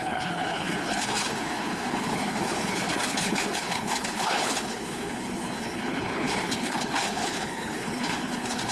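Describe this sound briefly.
Automated side-loader garbage truck working a cart pickup: the diesel engine running steadily under hydraulic load, with a wavering hydraulic whine that rises and falls as the arm lifts and dumps a cart.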